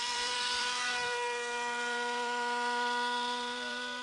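Radio-controlled model airplane in flight, its motor and propeller giving a loud, steady, high-pitched drone.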